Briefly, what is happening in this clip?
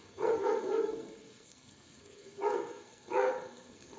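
A dog barking.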